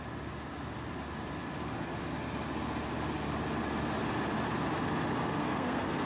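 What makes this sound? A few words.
truck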